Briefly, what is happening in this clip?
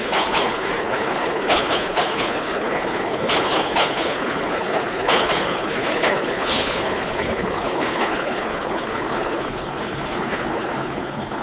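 An R211A New York subway train pulls out of the station.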